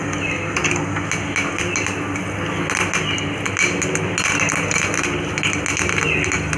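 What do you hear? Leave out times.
Mustard seeds spluttering in hot oil in a small tempering pan.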